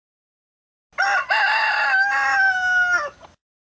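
Rooster crowing once, a full cock-a-doodle-doo starting about a second in, its long last note held and dropping at the end. It marks daybreak.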